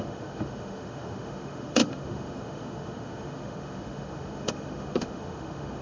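Car idling at a standstill, heard from inside the cabin: a steady low hum with a few scattered clicks and knocks, the sharpest about one and a half seconds in.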